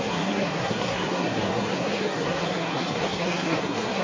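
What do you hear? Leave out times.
Container freight train wagons rolling past: a steady, continuous noise of steel wheels running on the rails.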